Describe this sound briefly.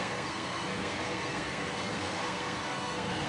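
Metal lathe running under automatic feed: a steady mechanical drone from the spindle and feed gearing, with a constant whine held throughout.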